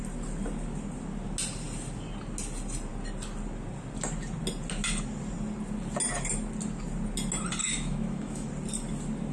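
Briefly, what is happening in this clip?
A fork and spoon clinking and scraping against a bowl and plates during a meal.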